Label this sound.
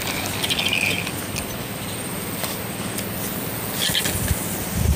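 fishing tackle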